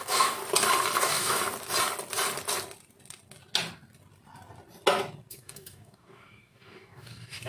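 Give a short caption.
A spatula stirring and scraping makhana (puffed lotus seeds) around a metal pan, the light seeds rattling against the pan.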